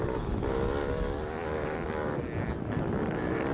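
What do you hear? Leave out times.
Vintage motocross bikes racing, their engines revving up and down again and again as the riders work the throttles, with more than one bike heard at a time.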